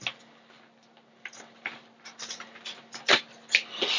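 Scissors snipping through the vinyl skirt strips of a marlin trolling lure to trim it to length: a string of short, faint, irregular snips, with rustling near the end.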